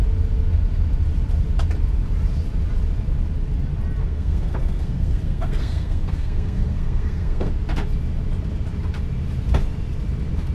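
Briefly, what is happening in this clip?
Airbus A350 cabin noise while taxiing after landing: a steady low rumble of the engines and the rolling gear. A few small clicks and faint squeaks are scattered through it.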